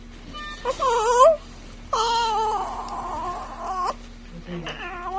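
Newborn baby crying in three wails: a short, loud one about half a second in, a longer one of about two seconds, and another starting near the end.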